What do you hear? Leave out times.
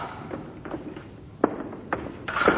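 Fencing blades striking each other in an irregular series of sharp clicks, some with a short metallic ring, mixed with thuds of feet on the floor.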